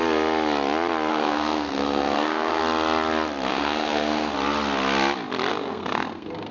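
Hill-climb motorcycle engine held at high revs under full throttle as the bike claws up a steep dirt slope, with the revs dipping briefly a few times. About five seconds in the revs fall away and turn ragged as the bike loses drive near the crest, settling to a lower, steadier note near the end.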